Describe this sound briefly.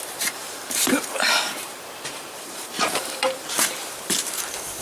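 Shovel digging in soft sand.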